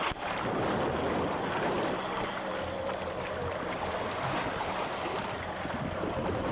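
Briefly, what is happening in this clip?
Strong wind buffeting the microphone over the steady hum of a boat's engine, with open-sea water sloshing.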